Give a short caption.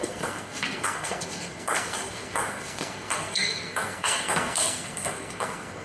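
Table tennis rally.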